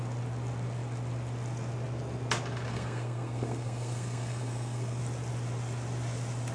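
Butternut squash and ricotta sauce in browned butter simmering and sizzling quietly in a skillet, over a steady low hum. One sharp tap comes about two and a half seconds in.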